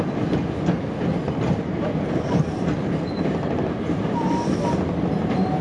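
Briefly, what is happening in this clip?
Hankyu commuter train running slowly through pointwork, heard from inside the front car: a steady rumble with irregular clacks as the wheels cross rail joints and switches.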